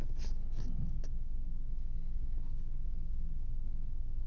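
A steady low rumble, with a few soft paper rustles in the first second or so as a user manual is handled.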